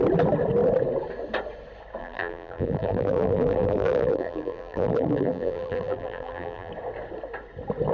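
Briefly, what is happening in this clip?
A diver breathing underwater through a scuba regulator.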